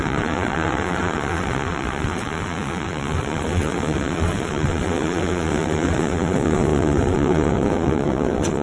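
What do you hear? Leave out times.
Ocean surf breaking on a cobble beach.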